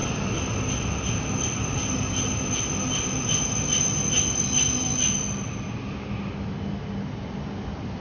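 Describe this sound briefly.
Tohoku Shinkansen train pulling into the station and braking to a stop: a steady high squeal over the rumble of the running gear, with a whine slowly falling in pitch as it slows.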